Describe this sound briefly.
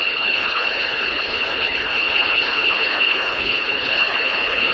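F-16 fighter jets' Pratt & Whitney F100 turbofans running at low taxi power: a loud, steady high-pitched whine over an even jet rush.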